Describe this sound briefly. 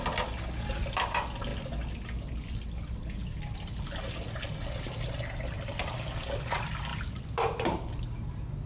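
Dishes being washed by hand at a sink: water running and splashing, with plates knocking against the counter or each other several times.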